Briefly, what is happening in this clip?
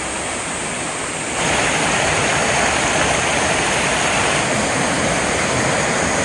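Mountain stream rushing over rocks and cobbles: a steady noise of flowing water that changes abruptly in loudness and tone several times.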